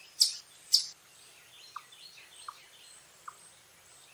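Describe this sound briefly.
Eastern chipmunk giving its chip call.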